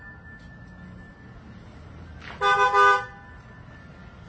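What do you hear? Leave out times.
Car horn honking.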